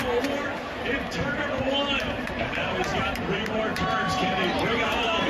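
Grandstand crowd chatter: many voices talking over one another at once, with scattered sharp clicks.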